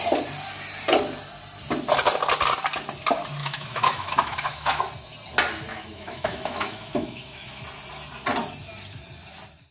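Pneumatic cup-crusher machine working: air cylinders stroking and solenoid valves switching, giving a run of sharp metallic clacks and knocks at irregular spacing, with short hisses of exhausting air.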